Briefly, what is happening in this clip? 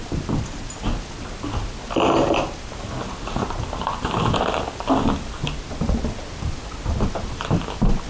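Scattered knocks, clicks and rustles of handling and movement.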